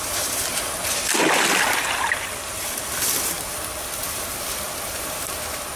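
A crawfish trap splashing into the creek about a second in, one short splash that dies away over about a second.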